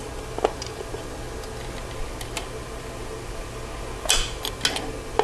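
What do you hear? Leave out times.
Scattered light metallic clicks and clinks of hands working the distributor and its hold-down clamp on a 460 big block Ford, in two clusters.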